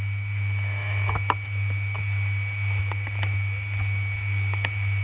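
A loud, steady low hum with a faint high whine above it and a few scattered clicks and knocks.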